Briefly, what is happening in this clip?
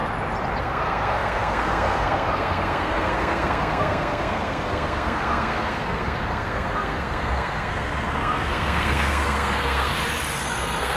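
Road traffic on a busy city street: cars and vans passing steadily.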